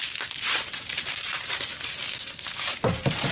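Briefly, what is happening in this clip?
Plastic zip-top bag and bubble wrap crinkling as they are handled, in irregular bursts.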